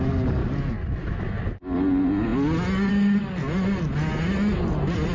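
Yamaha YZ125 single-cylinder two-stroke dirt bike engine under way, its pitch rising and falling again and again as the throttle is worked. The sound cuts out for an instant a little under two seconds in, then the revs climb and hold briefly before dropping back.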